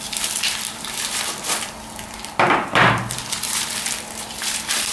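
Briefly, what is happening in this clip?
Plastic bubble wrap crackling and rustling as it is pulled off small product boxes, with several hard knocks as boxes are set down on a table.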